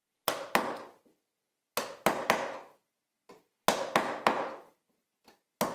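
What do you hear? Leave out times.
A mallet striking a chisel in about six short bursts of two to four sharp blows each, chopping vertical cuts into the waste of a dovetail joint in a board.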